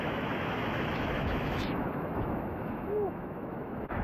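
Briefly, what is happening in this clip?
Rushing whitewater of a river rapid, a steady dense rush.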